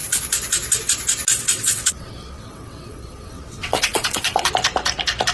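Condiment bottles shaken hard over a jar of pickles: two runs of quick, sharp rattling strokes, about eight a second, each lasting a couple of seconds with a short pause between.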